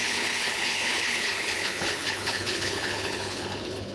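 Countertop blender motor running, mixing a smooth liquid mango vinaigrette, then winding down and going quiet near the end as it is switched off.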